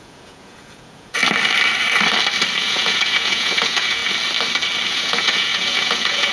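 Surface noise of a 78 rpm shellac record as the turntable stylus sets down: a loud hiss and crackle starts suddenly about one and a half seconds in, with a sharp click coming round about once every three-quarters of a second, once per turn of the disc.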